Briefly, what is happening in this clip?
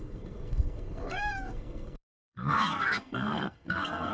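A series of different animal sounds, one after another.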